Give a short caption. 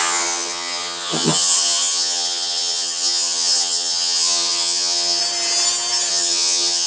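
Dremel rotary tool with a cut-off wheel cutting through a steel bolt held in a vise: a high motor whine that sags in pitch as the wheel bites, with a harsh grinding hiss of the wheel on metal.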